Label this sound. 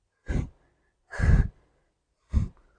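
breathing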